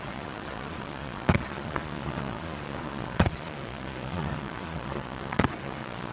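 Aerial fireworks shells bursting: sharp bangs every second or two, starting about a second in, one of them a quick double, over a steady rushing background.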